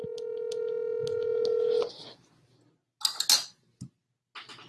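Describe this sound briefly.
Telephone ringback tone heard through the phone's speaker.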